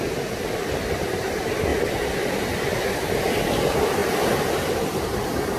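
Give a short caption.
Heavy typhoon-driven surf breaking and washing up a sandy beach in a steady rush, with wind buffeting the microphone in a low rumble.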